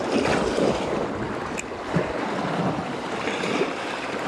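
Small wind-driven waves lapping and breaking against a rocky lake shore, with wind on the microphone. A single sharp click about one and a half seconds in.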